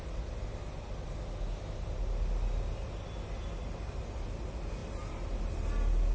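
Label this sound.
rumble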